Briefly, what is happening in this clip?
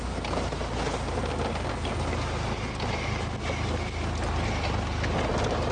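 Off-road buggy engine running steadily, with wind noise on the microphone and scattered short knocks.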